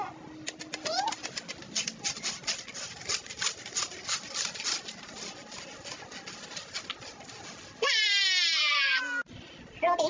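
Crisp snack being bitten and chewed close to the microphone: irregular crunches, a few a second. About eight seconds in, a loud high-pitched wavering sound that falls slightly in pitch sounds for just over a second, then cuts off.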